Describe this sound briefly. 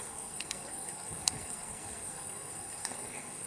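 A steady high-pitched insect chorus, with a few short sharp clicks.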